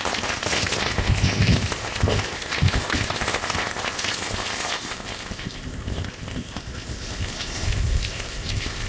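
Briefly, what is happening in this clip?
Beef liver frying in hot rendered fat in a wide open pan, a dense sizzle with constant fine crackling.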